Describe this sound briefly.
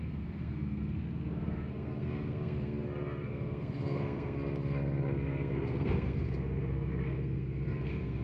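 Union Pacific freight train's autorack and covered hopper cars rolling steadily past on the track, with a continuous rumble and rattle of wheels.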